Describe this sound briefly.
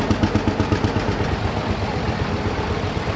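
Vintage tractor engines running as a procession of tractors drives slowly past.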